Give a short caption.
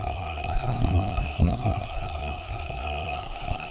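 Low, uneven rumbling with a steady machine hum underneath.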